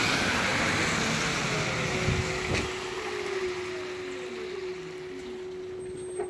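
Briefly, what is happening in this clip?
Electric city bus approaching and pulling in close by on a wet road.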